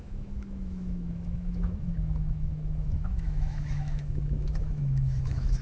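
Boat motor running at trolling speed, a steady hum that drops in pitch in a few steps, under a low rumble of wind on the microphone.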